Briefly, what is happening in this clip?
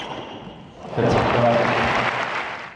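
Tennis ball struck by rackets and bouncing, heard as sharp knocks, with several short bursts of crowd cheering and applause after points.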